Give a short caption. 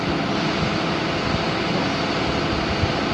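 SANY hydraulic excavator's diesel engine running steadily as it digs, with a few short knocks.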